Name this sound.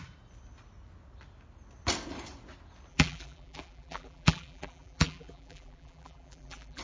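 basketball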